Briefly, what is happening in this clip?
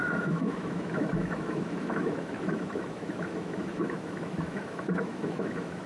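Water splashing and lapping against the bow of a small sailing dinghy under way, in an irregular run of small slaps.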